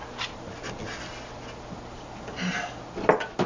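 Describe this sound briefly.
An adjustable wrench clinking and scraping on a fitting as it is turned and tightened.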